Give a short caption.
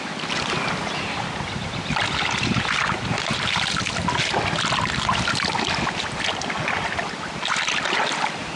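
Shallow muddy water splashing and sloshing as a woven plunge-basket fish trap is pushed down into it and hands work at its open top, with irregular sharp splashes.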